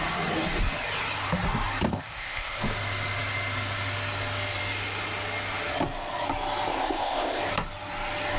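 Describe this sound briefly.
Dyson cylinder vacuum cleaner running steadily with a thin whine as it hoovers out cupboards, with a few sharp knocks from the nozzle against the woodwork.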